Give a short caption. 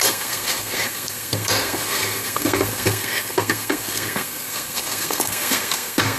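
Scattered metallic clicks and scrapes as a steel circlip is worked around onto a synchro ring on a Porsche 902 transmission gear with circlip pliers.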